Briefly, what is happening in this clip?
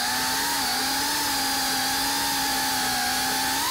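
FPV racing quadcopter's brushless motors and propellers whining loudly, the pitch rising and falling with throttle.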